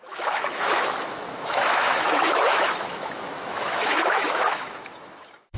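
Water washing in three slow surges, each building and fading over a second or so, then dying away just before the picture cuts.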